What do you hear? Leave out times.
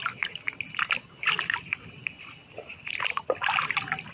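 Stream water splashing and sloshing as a hand rinses a handful of dark stones in a shallow stream.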